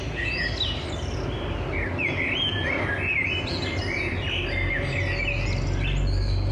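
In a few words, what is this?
bird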